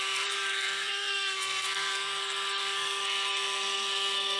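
DeWalt router with a bearing-guided flush trim bit running at one steady, high motor pitch as it trims a solid maple rocker to its template. Heard faint throughout.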